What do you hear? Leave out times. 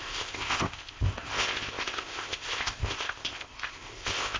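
Plastic bags and food packaging crinkling and rustling under gloved hands rummaging through dumpster waste, in irregular bursts with sharp crackles.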